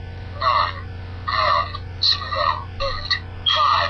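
iPhone talking keypad: each tapped key plays a short recorded voice clip calling out its digit, about seven short, tinny calls in quick succession through the phone's small speaker.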